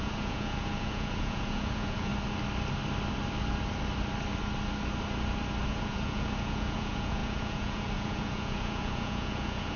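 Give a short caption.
Steady background machine hum with a low rumble and a few constant whining tones, unchanging throughout.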